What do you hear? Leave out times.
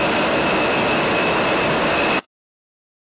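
Full-scale automotive wind tunnel running up to test speed.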